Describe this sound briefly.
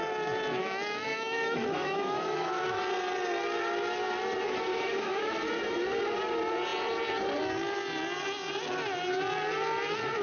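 Several kartcross buggies racing together, their high-revving engines overlapping, each rising and falling in pitch as the cars accelerate and slow through the corners.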